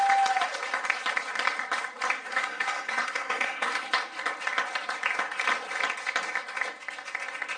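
Applause, many hands clapping in a dense patter, with a held tone through the first second. It grows gradually quieter.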